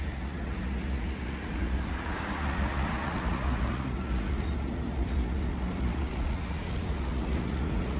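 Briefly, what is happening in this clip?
Diesel locomotives running as they approach and pass: a low, steady engine drone that grows louder as they draw near.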